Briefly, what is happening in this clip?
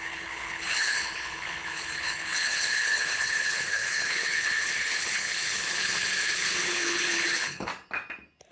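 Electric jigsaw cutting through a 2x4.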